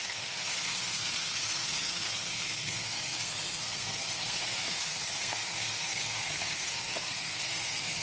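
Tomato pieces sizzling in hot oil in a metal wok. They have just been added to the oil and give a steady frying hiss.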